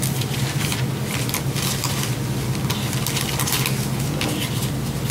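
Thin pages of a Bible being leafed through by hand, a run of soft papery ticks and rustles over a steady low hum.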